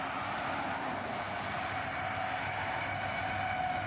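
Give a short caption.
Diesel locomotives of a test train running past: a continuous heavy rush and rumble.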